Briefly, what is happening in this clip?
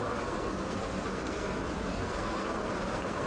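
Steady rumble of an airport moving walkway running, mixed with the even hum of a large terminal hall, with no distinct events.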